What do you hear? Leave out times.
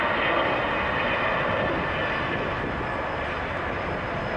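Airbus A320 airliner's twin turbofan engines running at takeoff power during the takeoff roll.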